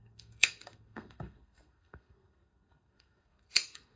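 Rotary leather hole punch pliers clicking as they are worked on a small edge-coated strap connector: a sharp click about half a second in, a few fainter clicks, then another sharp click near the end as the punch closes on the folded piece.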